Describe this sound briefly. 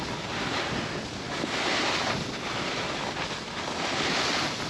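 Wind buffeting the microphone while riding, with snowboards hissing and scraping over slushy snow.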